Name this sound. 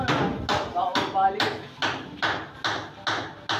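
hammer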